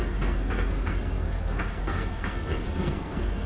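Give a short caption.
Diesel locomotives and freight cars rolling past at close range: a steady low engine rumble with many wheel clicks over the rail joints.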